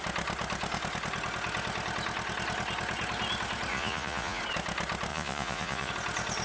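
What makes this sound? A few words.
small motor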